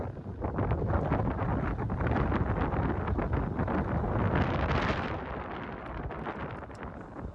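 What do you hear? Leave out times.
Wind rushing over the microphone of a moving car, mixed with tyre and road noise.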